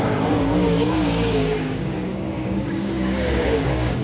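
Several dirt-track race car engines running hard at once. Their pitches rise and fall separately as the cars accelerate and lift around the oval.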